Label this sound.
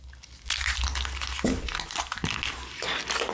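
plastic wrapper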